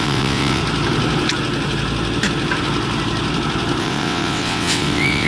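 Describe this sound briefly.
JCB 3DX backhoe loader's diesel engine running steadily as the backhoe digs.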